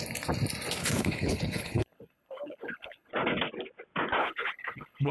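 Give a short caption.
Indistinct voices over a dense, irregular crackle of clicks and rustling.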